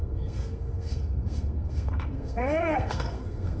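A woman's short wordless vocal exclamation, rising then falling in pitch, about three quarters of the way through, over a steady low room hum.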